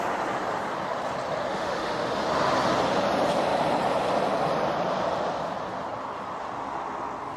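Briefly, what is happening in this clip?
Heavy lorries and other traffic passing on a road: tyre and engine noise swells and fades as each vehicle goes by.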